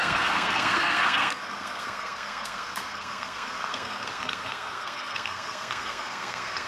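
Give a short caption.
OO gauge model diesel trains with DCC sound running on the layout.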